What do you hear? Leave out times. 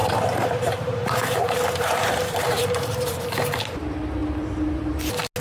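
Cardboard box and its kraft-paper sleeve and shredded paper packing rustling and crinkling as they are handled and opened.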